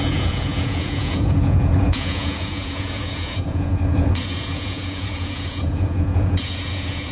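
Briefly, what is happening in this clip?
Automatic fiber laser welder welding stainless steel sheet.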